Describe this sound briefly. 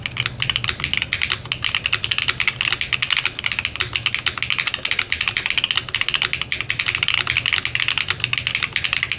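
Rapid, continuous typing on a Sunset80 mechanical keyboard with a polycarbonate plate, full foam dampening, stock unlubed Rama Duck switches and CRP C64 keycaps: a dense run of keystroke clacks.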